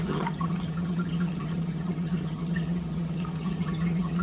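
A steady low hum, with a few sharp clicks from a cardboard product box being handled right at the start and faint light ticks after.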